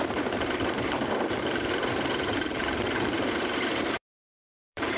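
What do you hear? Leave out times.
Bajaj motorcycle of a sidecar tricycle running steadily on the move, its engine mixed with road and wind noise.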